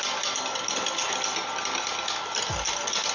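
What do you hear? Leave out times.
Wire whisk stirring a thick, cooking custard cream in an enamelled saucepan: a steady rapid clicking and scraping of the wires against the pot, with a few dull low thumps. The cream is being brought to the boil and thickening under constant stirring.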